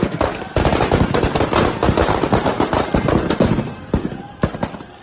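Firecrackers packed inside a burning Ravan effigy going off: a few separate bangs, then a dense rapid string of cracks lasting about three seconds, thinning to scattered pops near the end.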